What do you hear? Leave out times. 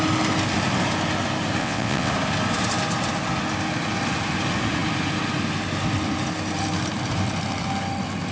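John Deere 7530 tractor running under load, pulling a Massey Ferguson 2270 large square baler as it picks up and bales straw, with a steady drone from the machinery.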